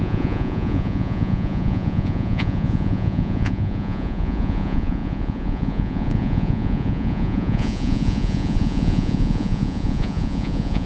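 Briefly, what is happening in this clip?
Freightliner M2 truck's diesel engine running, heard from inside the cab.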